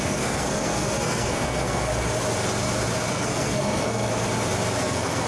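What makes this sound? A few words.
traffic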